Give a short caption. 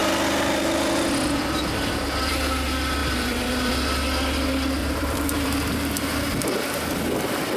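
Engine of a 6x6 ZIL 131 off-road trial truck running under load as it crawls over rough ground, its revs falling and rising.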